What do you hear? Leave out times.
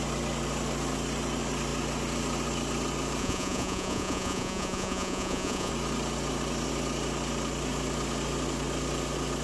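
Woodland Mills HM122 bandsaw mill's engine running steadily at a constant pitch with the band blade spinning as the sawhead travels along the log.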